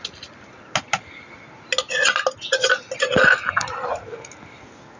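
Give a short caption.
Metal spoon clinking and scraping against a container in quick clusters of taps, scooping food out.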